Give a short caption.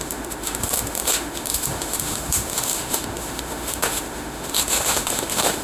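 Plastic packaging crinkling and rustling by hand as a cable is freed from its wrapping.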